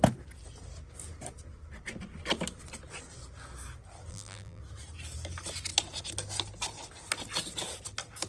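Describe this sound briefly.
Hands working at the fuel filter's fittings in a car engine bay: scattered clicks, knocks and scrapes of plastic and metal parts being handled.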